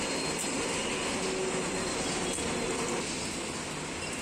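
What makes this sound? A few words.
spatula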